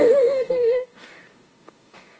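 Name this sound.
laughter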